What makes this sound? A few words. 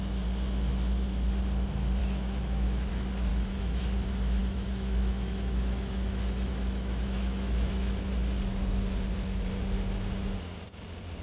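engine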